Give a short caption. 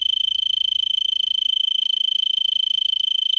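A male Arizona tree cricket stridulating.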